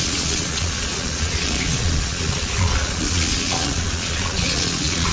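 Kitchen faucet turned on, water streaming steadily into a shaker cup held in the sink.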